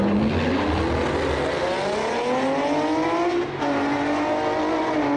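Single-turbo 2017 Ford Mustang accelerating hard down a drag strip from the launch. Its engine note climbs steadily in pitch through the gear, dips briefly at a shift about three and a half seconds in, then climbs again.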